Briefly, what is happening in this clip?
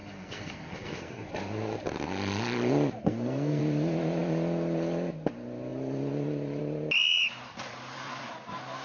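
Rally cars, among them a Mitsubishi Lancer, running flat out on a gravel stage. Each engine climbs in pitch through the gears and drops at each shift.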